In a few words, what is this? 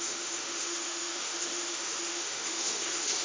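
shower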